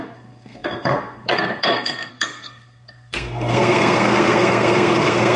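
Drill press running as a makeshift wood lathe, its motor humming steadily. A few short, sharp knocks and rustles come in the first three seconds. About three and a half seconds in, a hand chisel bites into the spinning wooden block, and a loud, steady, rough cutting noise continues as the block is turned down.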